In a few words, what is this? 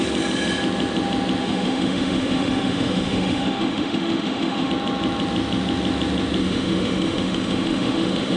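belt grinder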